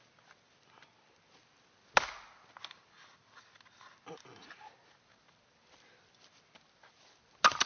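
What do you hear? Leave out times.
Small camp axe with an epoxy-coated boron steel head chopping into a log on a chopping block.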